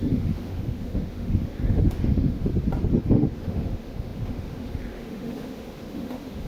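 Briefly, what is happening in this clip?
Wind buffeting the microphone.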